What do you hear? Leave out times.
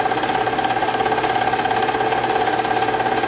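Film projector running during a home-movie transfer: a steady mechanical whir with a constant hum.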